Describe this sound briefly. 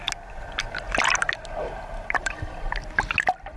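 Pool water gurgling, sloshing and splashing around a camera held at the waterline as it dips under and comes back up, with sharp splashes scattered throughout.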